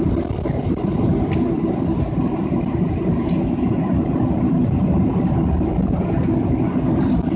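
Boeing 737 taxiing, heard from inside the cabin: the jet engines at low power and the rolling of the airliner make a steady low rumble, with a thin steady high whine over it.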